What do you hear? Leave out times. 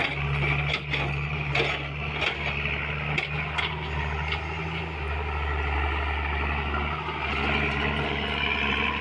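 Komatsu PC200 hydraulic excavator's diesel engine running steadily, its level rising and falling with the load as the machine digs and swings.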